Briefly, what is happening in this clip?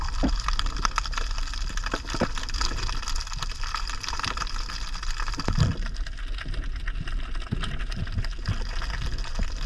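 Water gurgling and rushing steadily, with scattered sharp knocks and clicks.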